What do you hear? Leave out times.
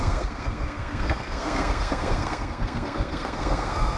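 Electric dirt bike riding on a dirt trail: wind buffeting the microphone over the whine of the electric motor, which rises and falls in pitch with speed.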